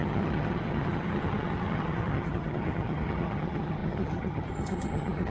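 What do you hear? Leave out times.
Hino Profia semi-trailer truck reversing: its diesel engine runs steadily under the repeated beeping of the reversing alarm.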